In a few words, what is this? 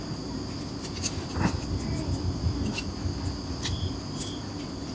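screwdriver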